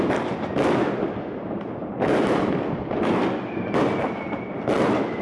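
Aerial firework shells bursting in quick succession, a sharp bang about every half second with short gaps. A thin, steady high whistle runs through the last two seconds or so.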